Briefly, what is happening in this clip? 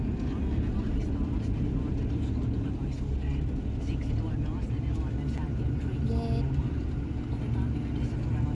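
Steady engine and road rumble of a 1990s Chevrolet Suburban at cruising speed, heard from inside the cabin.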